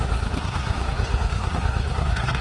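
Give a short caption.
Ford 4000 tractor engine running steadily under load while it pulls a spring-tine cultivator through the soil.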